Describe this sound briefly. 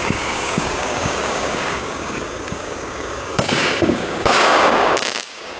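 Marine military Roman candle firing.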